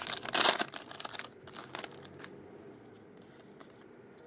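Foil trading-card pack wrapper crinkling and tearing as it is pulled open, dying away after about a second and a half into a few faint rustles.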